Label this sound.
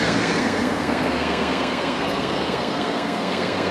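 engine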